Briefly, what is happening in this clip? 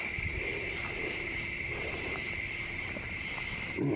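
Steady night chorus of crickets, a constant high trill.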